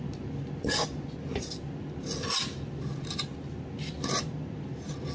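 A tablespoon scooping sticky cookie dough in a metal mixing bowl, giving a few short scrapes and clinks of spoon against bowl. The loudest comes about halfway through.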